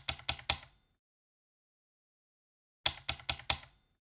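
Two quick runs of four sharp mechanical clacks, about three seconds apart. Within each run the clacks come roughly five a second, each ringing off briefly.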